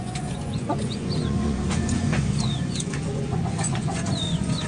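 Newly hatched chicks peeping in a few short, high notes that fall in pitch, over the low, steady clucking of the brooding mother hen.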